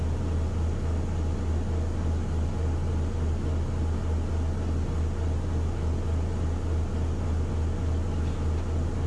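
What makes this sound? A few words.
truck engine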